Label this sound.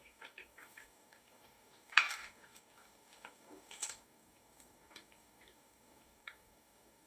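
phyllo crust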